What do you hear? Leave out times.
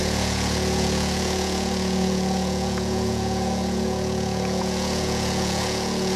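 Loudspeaker driven by a steady low buzzing tone, its cone vibrating a layer of cornflour-and-water slurry.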